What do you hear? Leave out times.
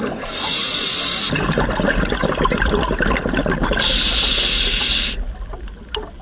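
Scuba diver breathing through a regulator underwater: three short, high inhalation hisses, each set among long rushes of exhaled bubbles, with a brief lull after the first breath in.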